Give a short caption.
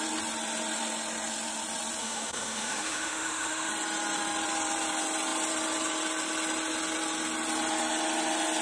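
Surface grinding machine running with a steady hum, its wheel refacing a toothed steel clutch plate under flowing coolant.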